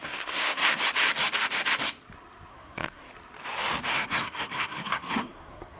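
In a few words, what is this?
sanding pad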